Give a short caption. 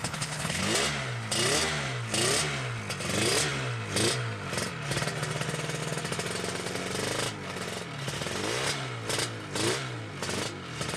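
Yamaha TZ350 two-stroke parallel-twin racing engine giving two short bursts.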